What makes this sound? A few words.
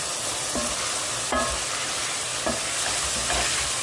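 frying food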